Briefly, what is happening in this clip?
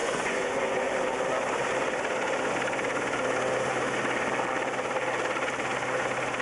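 Westland Sea King helicopter hovering low over the water: loud, steady rotor and turbine engine noise with no let-up.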